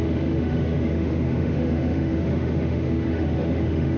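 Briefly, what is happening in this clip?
Steady low engine drone with an unchanging hum.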